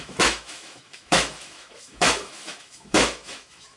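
Baseball bat beating fake clothes lying on a bed: four heavy whacks, evenly spaced a little under a second apart.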